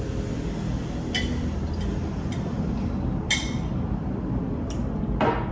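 A few faint, sharp clicks and light clinks of a drinking glass and tableware being handled at a meal, about five in all, the loudest near the end, over quiet room tone.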